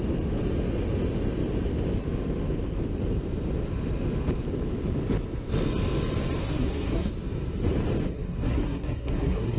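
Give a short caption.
Motorcycle riding at speed, heard from a camera mounted on its fairing: heavy wind rush over the microphone covers everything. The engine's whine rises and falls underneath it.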